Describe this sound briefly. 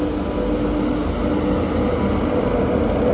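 Indian Railways express train passing.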